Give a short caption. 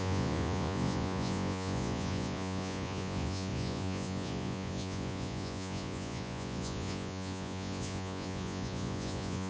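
Thunderstorm rain pouring down steadily.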